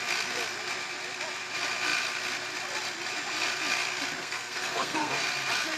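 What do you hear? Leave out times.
A motor whirring steadily, with people talking in the background.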